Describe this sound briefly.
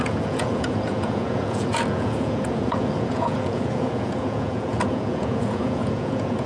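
Light, irregular clicks and taps of a plastic pickguard being handled and pressed down onto a Telecaster body while pickup wires are tucked beneath it, about five sharper clicks among fainter ticks. A steady low hum sits underneath.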